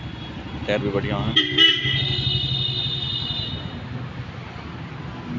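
A vehicle horn sounds one steady high-pitched note, held for about two seconds, starting a little under two seconds in.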